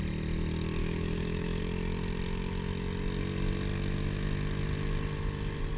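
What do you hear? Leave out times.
Modified Honda ATC70 three-wheeler's 125cc single-cylinder four-stroke pit-bike engine running while riding.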